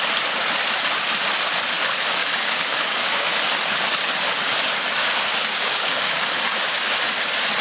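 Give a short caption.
Water falling down a rock face, a steady splashing hiss.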